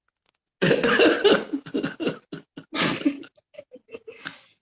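A man laughing hard in short bursts, with a loud run about a second in, another near three seconds, and then fading, breathy bursts.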